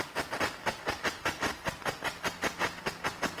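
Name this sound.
firework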